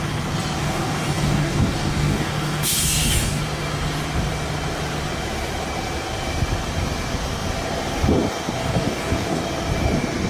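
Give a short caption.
Fire trucks' diesel engines running as the trucks move slowly along the street.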